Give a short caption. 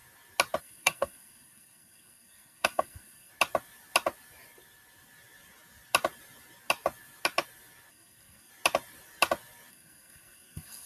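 Computer mouse clicking, single and quick double clicks at an uneven pace, over a faint steady high-pitched whine.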